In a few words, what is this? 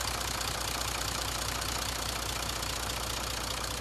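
diesel engine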